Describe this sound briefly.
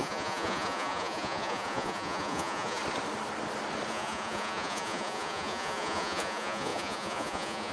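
Wind rushing over the microphone of a moving ride and a knobby tyre rolling over concrete sidewalk, with street traffic.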